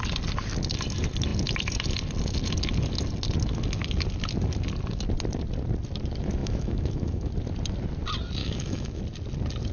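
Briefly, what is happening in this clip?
Ghee heating in an aluminium pot over a wood fire: a low rumble with scattered crackles and clicks.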